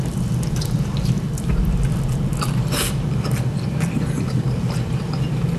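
Close-up chewing of rotisserie chicken: wet mouth smacks and small clicks, irregular and scattered, over a steady low hum.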